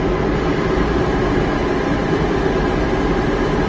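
Steady air-conditioning hum with a low rumble, even throughout.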